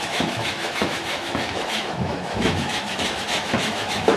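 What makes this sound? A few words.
drawing stick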